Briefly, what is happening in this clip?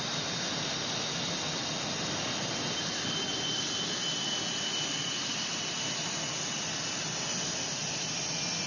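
Boeing F/A-18 Hornet jet engines running as the jets taxi.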